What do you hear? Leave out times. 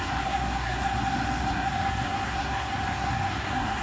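Tata tipper truck's diesel engine running steadily with a steady high whine while the hydraulic hoist raises the loaded body to tip out soil.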